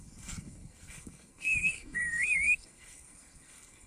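Two short whistled notes that waver in pitch, about one and a half seconds in; the second is longer, starts lower and rises at its end. Faint high chirps sound in the background.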